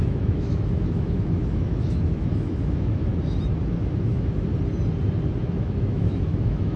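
Steady low rumble of engines and rushing air inside the cabin of an Airbus A319 on final approach.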